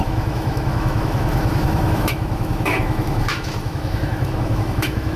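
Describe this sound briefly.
Mee goreng frying in a wok over a gas wok burner with a steady low rumble. A metal spatula and ladle stir and scrape the noodles.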